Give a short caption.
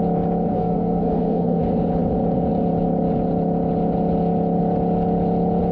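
Motorcycle engine running at a steady cruising speed, its pitch holding level throughout, over a steady low rush of wind noise.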